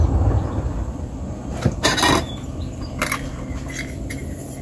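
Metal clinks and a short rattle from a stainless steel camping pot and its folding wire handles being handled on a small gas canister stove, loudest about two seconds in, followed by a few lighter ticks.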